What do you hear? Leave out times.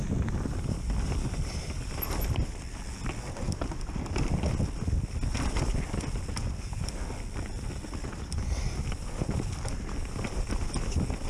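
Mountain bike descending a frozen forest trail: tyres rumbling over frosty dirt and the bike and action camera rattling with constant small knocks over the bumps, with wind noise on the microphone.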